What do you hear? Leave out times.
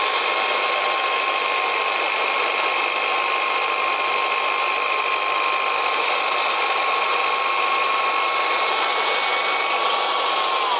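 Corded Black & Decker electric drill running, driving the lathe spindle for cross-drilling.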